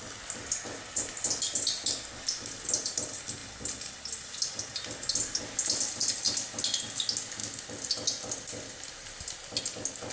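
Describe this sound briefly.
Spinach pakoras of gram-flour batter deep-frying in hot oil in a steel kadhai: a steady crackling sizzle of many small pops.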